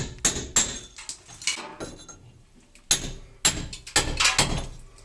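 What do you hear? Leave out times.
Club hammer striking a plastered brick wall, knocking out plaster and broken brick.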